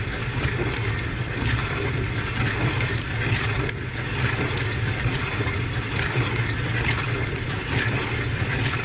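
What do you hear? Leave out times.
Dishwasher running its wash cycle, heard from inside the tub: a steady low hum from the circulation pump under the constant hiss and splashing of water jets from the spray arm striking the racks, dishes and steel walls.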